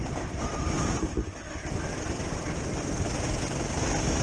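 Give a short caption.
Go-kart engine running hard, heard close up from on board the kart at speed.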